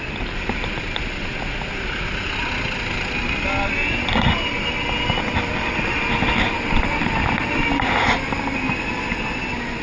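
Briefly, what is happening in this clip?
Segway personal transporter riding along a city street.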